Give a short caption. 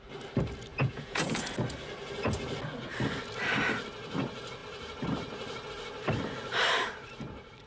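Car engine being cranked on the starter again and again without catching. The engine won't start.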